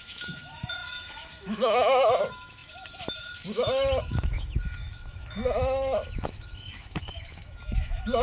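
Goats bleating: five loud calls a second or two apart, the second one with a strong wavering quaver. A low rumble runs underneath through the middle.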